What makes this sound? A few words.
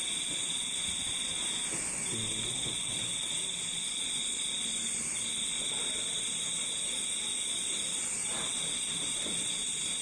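buzzing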